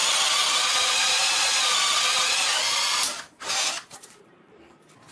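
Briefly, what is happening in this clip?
Wesco 12V cordless drill-driver with a four-pole brushed motor, boring a 1-inch hole in wood with a three-spur bit. Its motor pitch sags and recovers as it labours under the heavy load without stalling.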